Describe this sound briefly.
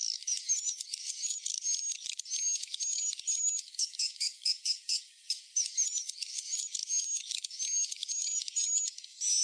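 Recorded swiftlet calls, the lure track played to draw swiftlets to roost in a swiftlet house.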